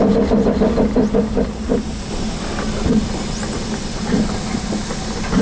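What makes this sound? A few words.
steam locomotive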